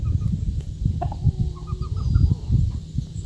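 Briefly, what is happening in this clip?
Backyard chickens clucking in short, scattered calls as they forage, over bursts of low rumbling noise.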